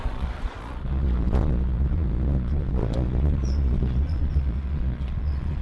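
Wind buffeting the microphone: a loud, flickering low rumble that builds about a second in and holds, with a few faint ticks over it.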